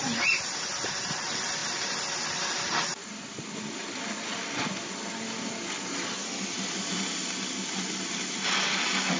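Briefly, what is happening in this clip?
Gas torch flame hissing steadily as it heats a cracked alloy wheel rim for welding with a filler rod.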